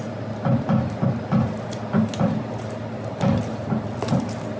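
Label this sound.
dough kneading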